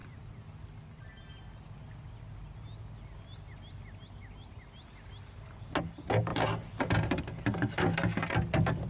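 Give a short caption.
A bass being landed at a fishing kayak.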